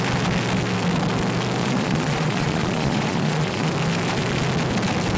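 Top Fuel dragster's supercharged nitromethane V8 running at a steady idle in a pit warm-up, very loud and raw through its open exhaust pipes, holding one even pitch with no revving.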